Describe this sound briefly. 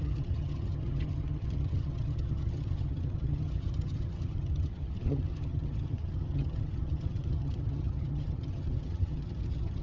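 Steady low rumble of a car driving on a wet freeway, heard from inside the cabin, with freezing rain pattering on the windshield and a few faint ticks of drops.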